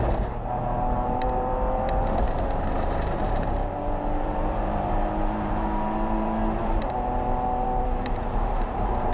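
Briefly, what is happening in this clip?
Race car engine heard from inside the cabin, running hard at full throttle. Its pitch climbs steadily through each gear and drops at several quick gear changes, with long steady pulls between them.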